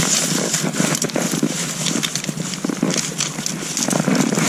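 Irregular crunching of snow and rustling of dry reed stalks as someone kneels and shifts in them, with scattered small clicks.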